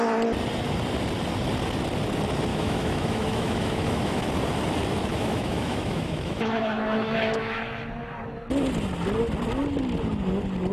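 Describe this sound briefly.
Turbocharged Ford Fiesta rally car engine at full throttle, its pitch climbing and dropping repeatedly as it shifts gears and lifts for corners. It is heard from an onboard camera, with a few abrupt cuts between shots.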